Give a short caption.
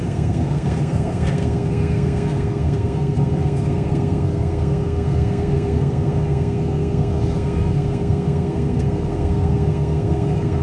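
Loader's diesel engine running steadily with a constant whine, heard from inside the cab.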